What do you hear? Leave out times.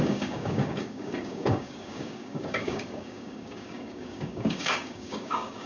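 A cardboard graphics-card box being handled and set against a wooden table.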